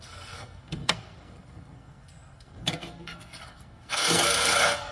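Cordless reciprocating saw cutting into a rusted steel exhaust pipe in one short burst about four seconds in, stopping after about a second, after a couple of knocks as the blade is set against the pipe. The owner suspects the stop-start running comes from a dead battery.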